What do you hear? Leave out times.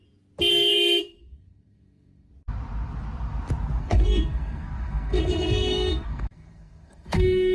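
Toyota car horns sounded one car after another: a run of short toots.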